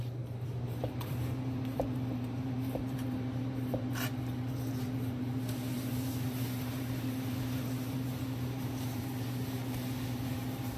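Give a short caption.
Steady low hum of kitchen machinery.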